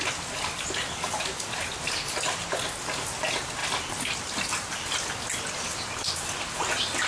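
Alaskan Malamute lapping water from a shallow puddle: a run of quick, irregular wet clicks and small splashes.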